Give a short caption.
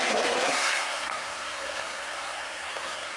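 Off-road SUV engine running steadily as the vehicle crawls over a rocky track, with wind and gravel noise.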